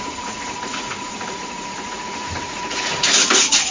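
AKAI 4000DS reel-to-reel tape recorder rewinding with a steady thin whine. A little over three seconds in, the tape end runs off and there is a rapid clatter of clicks as the tension arm drops and trips the auto-stop, shutting the machine off.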